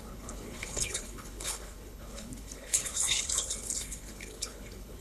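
Lemon halves squeezed by hand over a glass bowl of water: juice drips and spatters into the water in a few short splashes, busiest about three seconds in.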